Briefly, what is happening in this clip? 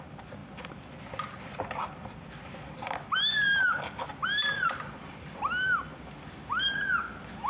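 Young kittens mewing repeatedly.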